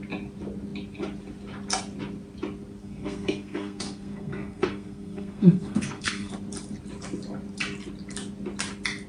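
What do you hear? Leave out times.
Close-miked mouth sounds of someone chewing food: a steady run of small, crisp clicks and smacks, over a faint steady hum.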